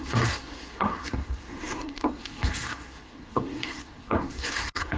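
Wooden spoon scraping and dragging along the bottom and sides of a stainless steel saucepan as it stirs a thick cheese filling, in irregular strokes about once a second. The drag at the sides is the sign that the filling has thickened and is about to start simmering.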